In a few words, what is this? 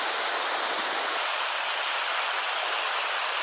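stream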